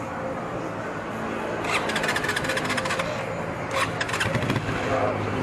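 Keeway Cafe Racer 152's single-cylinder four-stroke engine running through an aftermarket bullet-style bottle exhaust pipe, the throttle blipped a few times with clusters of sharp pops from the exhaust. The owner judges from it that the bike needs tuning.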